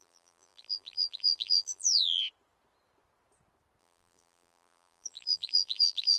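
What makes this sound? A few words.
goldfinch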